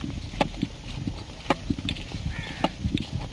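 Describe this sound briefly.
Walking sounds from a group on foot.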